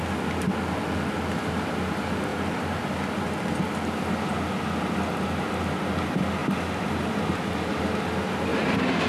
Monheim (Rhein), Deusser Haus / Marienkapelle, Monheim am Rhein, Deutschland - Monheim am Rhein - Schiffsanleger
Am Monheimer Schiffsanleger - das Geräusch der Metallplattform bewegt durch den Rhein, Schritte, Regentropfen und Stimmen von Passanten
soundmap NRW